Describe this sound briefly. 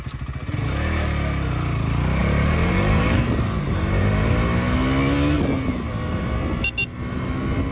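KTM Duke 200's single-cylinder four-stroke engine pulling away and accelerating.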